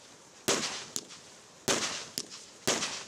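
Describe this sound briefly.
Galaktika 'Sochelnik' A7316 25-shot, 1.2-inch fireworks cake firing.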